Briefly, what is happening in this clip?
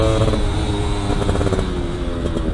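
Yamaha F1Z R 110 cc single-cylinder two-stroke engine under way, revving up and easing off over and over as the bike is ridden through tight turns.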